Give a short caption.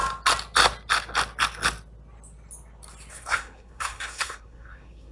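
Raw cabbage being cut and broken apart by hand.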